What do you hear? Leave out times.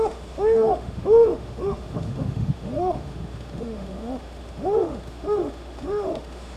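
High hooting calls: short notes that rise and fall, in quick irregular runs with pauses, ending in a long wavering wail.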